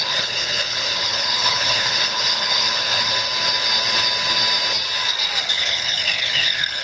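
Small cordless angle grinder with a wire wheel brush, starting abruptly and running at a steady high whine, then switched off about four and a half seconds in and winding down with a falling pitch.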